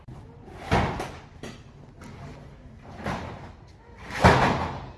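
A series of sharp bangs and knocks, like wooden doors or panels being shut. The strongest come about a second in, just past three seconds and at about four and a half seconds, the last being the loudest.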